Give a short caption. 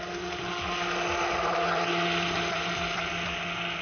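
Pro Boat Miss Geico 17-inch RC catamaran's 380 brushed electric motor running at speed with a steady whine, over the hiss of water spray off the hull.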